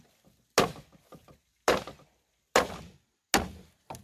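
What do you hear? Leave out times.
Machete chopping green bamboo poles.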